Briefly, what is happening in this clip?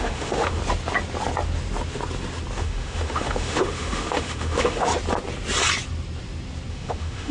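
Fabric rustling and scraping as a cotton bag with a WPC lining is handled, pushed out and shaped by hand, in irregular bursts.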